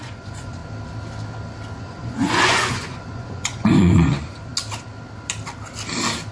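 A man breathes out hard through his lips and gives a short low vocal hum, reacting to chili heat burning his mouth. A few sharp clicks come from ice in the plastic jug of ice water he is holding.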